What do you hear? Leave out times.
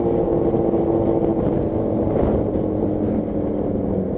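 Motorcycle engine running at road speed.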